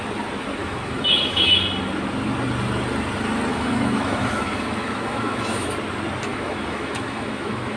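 Steady road traffic noise, with a vehicle horn tooting briefly twice about a second in.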